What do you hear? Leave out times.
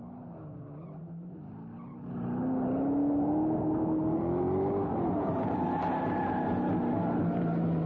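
Drift car engine heard from a camera mounted on the car's body, its revs sweeping up and dropping back again and again as the car is thrown through corners.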